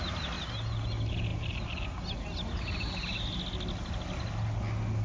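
Small songbirds chirping and trilling, with quick repeated high notes; a low hum swells in the background twice.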